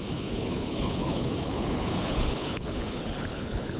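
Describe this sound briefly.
Ocean surf breaking and washing up a sandy beach, with wind buffeting the microphone.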